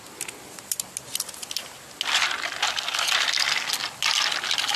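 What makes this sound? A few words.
handling noise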